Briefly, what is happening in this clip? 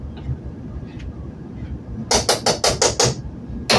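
Serving spoon tapping and clinking against pots and a plate as food is dished up.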